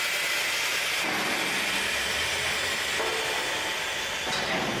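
Loud, steady hiss of rushing air at an FPEC vacuum paddle blender, briefly louder near the end.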